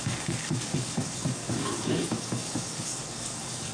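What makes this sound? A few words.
spatula in batter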